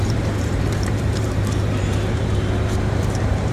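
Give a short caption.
A steady low hum under faint background noise with scattered small ticks.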